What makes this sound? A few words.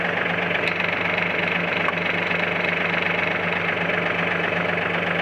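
tractor engine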